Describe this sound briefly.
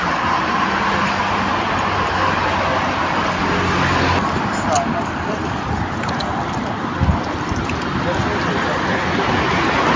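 Indistinct voices over passing road traffic that swells and fades a few times, with scattered clicks and bumps.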